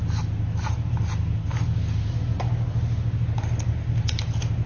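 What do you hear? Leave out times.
Plastic chuck of a Drill Doctor sharpener clicking as it is twisted open by hand.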